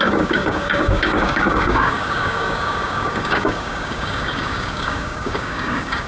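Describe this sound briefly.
Light metallic clicks and taps of hand tools working at a motorcycle exhaust's dB killer baffle to pull it out.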